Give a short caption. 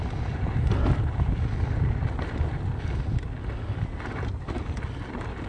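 Mountain bike rolling down a rough dirt trail: a steady low rumble of tyres over the dirt with light rattles and ticks, under heavy wind buffeting on the camera's microphone.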